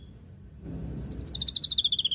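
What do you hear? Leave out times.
Ashy drongo singing.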